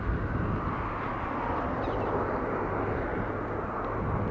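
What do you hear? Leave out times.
Bicycle riding over paving stones: a steady rush of tyre and wind noise on the microphone.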